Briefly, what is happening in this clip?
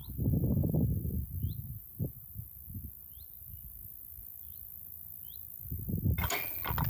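Wind rumbling on the microphone.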